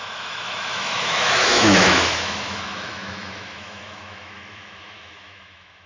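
Air Tractor 502 crop duster's Pratt & Whitney PT6A turboprop passing low overhead. The engine and propeller noise builds, peaks about one and a half seconds in with a drop in pitch as the plane goes over, then fades away as it flies off.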